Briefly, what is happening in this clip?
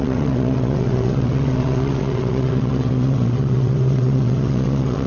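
Lawn mower engine running steadily under load while mowing, a loud constant drone.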